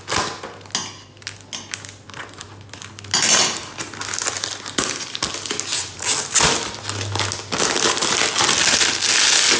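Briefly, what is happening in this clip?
Plastic wrapper of a chocolate creme wafer pack crinkled and torn open by hand, in irregular bursts of crackling rustle with short pauses between.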